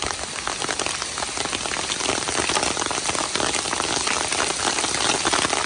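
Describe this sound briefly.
Heavy rain falling.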